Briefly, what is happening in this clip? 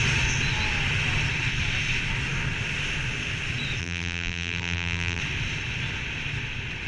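Wind rushing over a head-mounted action camera's microphone, mixed with skis hissing and scraping on groomed snow during a downhill run.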